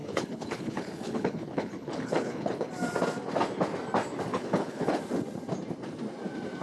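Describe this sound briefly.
Wheels of a moving passenger train clattering over points and rail joints, heard from an open coach window: many sharp clicks at uneven spacing.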